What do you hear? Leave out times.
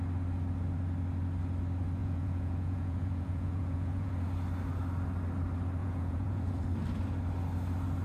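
Single-deck bus heard from inside the passenger saloon while cruising at a steady speed: a constant low drivetrain hum with a steady tone above it, and road noise that swells faintly a few times.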